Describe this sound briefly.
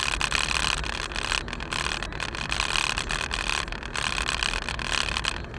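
Steady engine and road noise of a car driving along, heard from inside the cabin through a windscreen-mounted dashcam.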